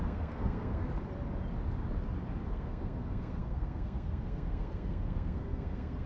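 Steady city street ambience: a low, even traffic rumble with no single sound standing out.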